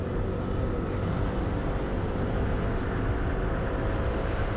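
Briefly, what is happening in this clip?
Yamaha NMAX 155 scooter's single-cylinder engine running under way, its pitch rising and falling several times with the throttle, over a steady rush of wind and road noise.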